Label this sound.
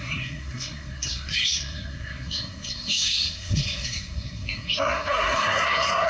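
dove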